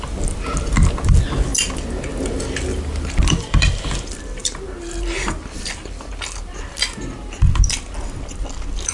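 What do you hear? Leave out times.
Close-up eating sounds of rice and duck curry eaten by hand: wet chewing and lip smacking with scattered sharp clicks, and a few louder low knocks.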